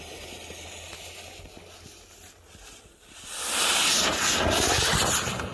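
A lit fuse sputtering with a steady hiss, then about three seconds in the 'Helicopter' firework taped to a toy car ignites with a much louder rushing hiss that lasts about two and a half seconds and stops suddenly.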